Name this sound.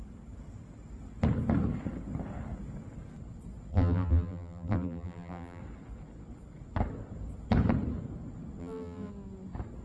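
fireworks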